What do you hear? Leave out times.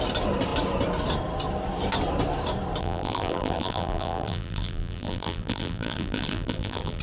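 Metal ladle rapidly scraping and clanking against a wok as fried rice is stir-fried and tossed, with sizzling.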